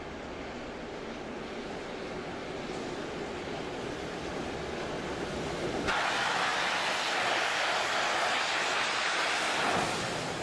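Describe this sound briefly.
Three-cylinder steam locomotive 60163 Tornado working a passenger train, its sound building as it approaches.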